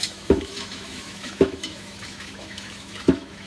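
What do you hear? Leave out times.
Kitchen tap running into a non-stick pot as rice is washed by hand in a stainless steel sink, with water swishing over the grains. Four sharp knocks sound over the running water.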